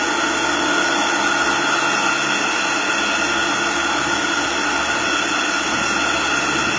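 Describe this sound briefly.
Motorised hospital operating table's drive running with a steady hum as the tabletop tilts.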